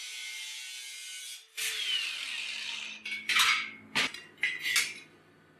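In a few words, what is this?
angle grinder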